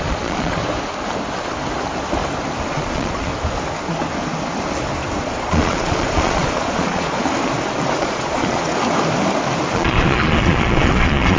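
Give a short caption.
Steady outdoor wash of flowing stream water and wind.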